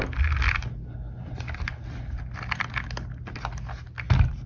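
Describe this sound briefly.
Hands fitting a plastic idler gear into a Kyosho Raider RC car's open plastic gearbox: scattered light clicks and rattles of small plastic gears and parts, with short scratchy bursts of handling noise.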